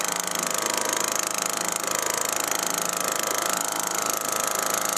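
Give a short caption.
Small outboard motor running steadily at a constant speed, pushing a canoe along.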